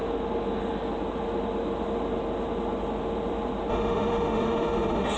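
Car engine idling, heard inside the cabin as a steady hum with a faint constant tone. A woman starts speaking near the end.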